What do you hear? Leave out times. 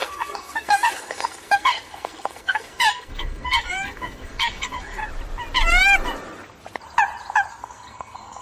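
Coots calling.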